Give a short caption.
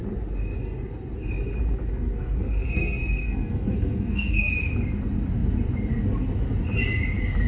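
Alishan Forest Railway narrow-gauge train running, heard from inside the carriage: a steady low rumble.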